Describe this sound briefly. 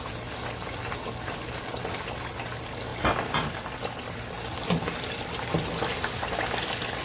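Breaded chicken pieces sizzling steadily as they deep-fry in hot oil in a pot.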